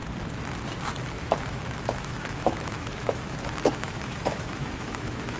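High-heeled shoes clicking on a wet brick path at an even walking pace, about seven sharp steps, over a steady background hiss.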